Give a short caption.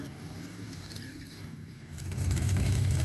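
Dirt drag race truck engines.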